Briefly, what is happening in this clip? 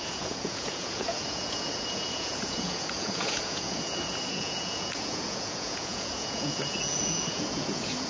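Tropical rainforest insect chorus.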